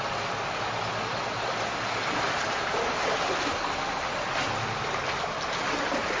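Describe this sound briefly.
Steady rush and slosh of floodwater as a city bus drives through it, with the bus's engine running low underneath.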